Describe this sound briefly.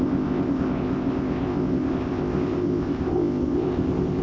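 Racing hydroplane's engine running hard, heard from on board, its pitch wavering up and down without a break, over a steady rush of wind and water spray.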